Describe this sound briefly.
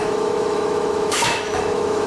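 Pneumatic power hammer striking a red-hot steel slip hook in a bending jig.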